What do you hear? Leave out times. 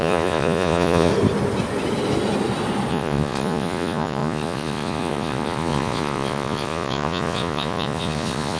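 A feeding flock of greater flamingos: a steady mass of low, honking, goose-like calls.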